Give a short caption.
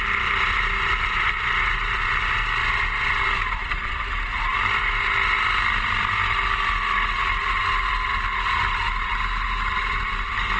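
BMW R 1200 GS flat-twin boxer engine running under way on a motorcycle ride, heard from the handlebars with steady wind and road noise. The engine pitch rises and falls a few times through the bends.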